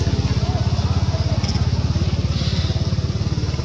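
A small engine running steadily with a fast, even low pulse, like a motorcycle idling.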